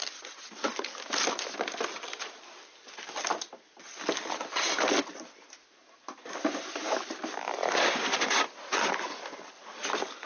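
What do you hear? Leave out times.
Cardboard and plastic packaging being handled and rummaged through.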